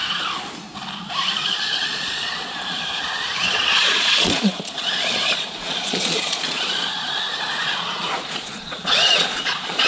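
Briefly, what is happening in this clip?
Traxxas Slash 4x4 RC truck's electric motor whining, rising and falling in pitch as the throttle is worked, along with tyre noise on dirt.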